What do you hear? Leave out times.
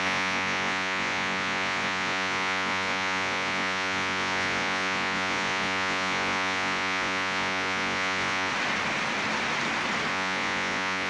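Steady rain falling, an even, dense hiss that holds without a break.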